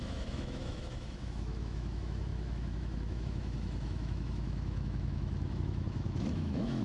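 Yamaha R1 sport bike's inline-four running on the road under a steady rushing noise. Near the end the engine note drops as the bike slows down.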